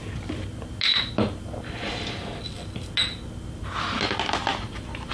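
Clear hard-plastic storage case being moved and opened on a cutting mat: sharp plastic clicks with a short ring, two about a second in and one about three seconds in, then soft sliding and rustling of the case and paper pieces near the end.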